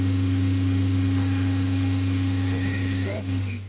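COSMEC FOX 22 S CNC machining centre running with a steady low hum and hiss; a steady tone in it fades out about three and a half seconds in, and the sound cuts off abruptly just before the end.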